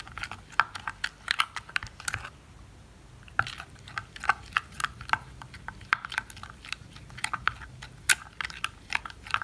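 Spatula stirring thick henna paste in a glass bowl: a fast run of wet, sticky squelching clicks. There is a short pause about two and a half seconds in, and the stirring stops shortly before the end.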